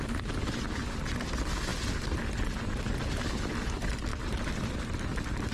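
Fezzari Cascade Peak mountain bike descending a rough trail: tyre noise and a constant clatter of the bike jolting over bumps, under steady wind rumble on the camera's microphone.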